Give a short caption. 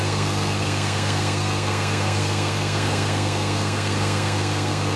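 Aquarium pump running with a steady low electric hum and overtones, over a faint hiss of moving water.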